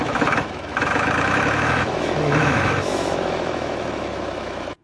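A DIY model tractor running with a chugging, engine-like drone. It has two louder whirring spells of about a second each, then cuts off abruptly near the end.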